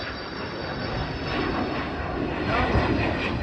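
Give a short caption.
An airplane passing overhead.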